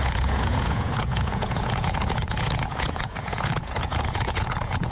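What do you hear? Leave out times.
Rattling and knocking from a bicycle-mounted action camera on a road climb, with wind rumbling on the microphone.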